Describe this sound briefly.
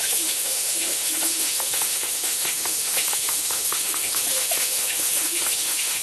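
A steel spoon stirring wet ground spice paste with water in a steel bowl: a steady wet hiss with scattered clicks of the spoon against the bowl.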